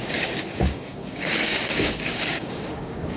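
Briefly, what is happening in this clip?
Dry palm fronds and leaf litter rustling and crunching as a bundle is carried through the undergrowth.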